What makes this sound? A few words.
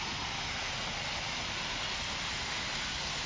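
diesel locomotive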